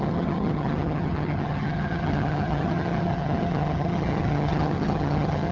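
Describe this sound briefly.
Go-kart engine heard onboard at racing speed, its revs climbing and dropping several times as the kart laps the track, over a steady rush of wind and tyre noise.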